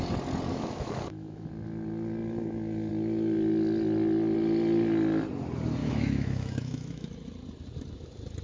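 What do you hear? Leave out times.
The engine of a Tao Tao Arrow 200 running as it is driven through snow, its pitch rising and falling with the throttle.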